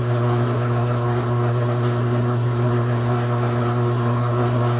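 Taig micro lathe driven by a Sherline motor, running steadily under load as a parting tool is hand-fed into a 1-inch 1018 steel bar. The motor hum is mixed with cutting noise. The motor is short on torque for this deep parting cut.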